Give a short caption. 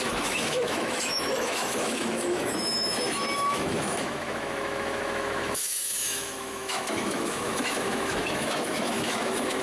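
Heil Rapid Rail side-loading garbage truck on a CCC LET2 chassis running, with a steady hydraulic whine as the arm works early on. Short high brake squeaks come as it pulls up, along with air-brake hisses.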